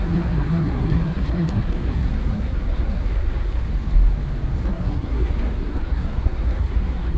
Walking along the fishing port